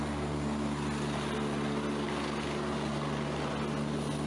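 Eurocopter EC145 rescue helicopter hovering, its rotors and turbines running with a steady hum.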